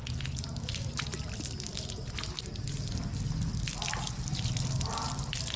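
Rinse water dripping and trickling off a just-degreased fixed-gear bicycle onto a concrete floor, as many small, irregular drops.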